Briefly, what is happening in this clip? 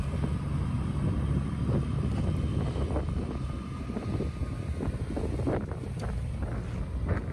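Wind buffeting the microphone over breaking surf, with the diesel engine of a Caterpillar tractor working in the waves underneath.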